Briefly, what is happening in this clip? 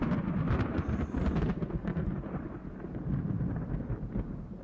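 Thunder with rain.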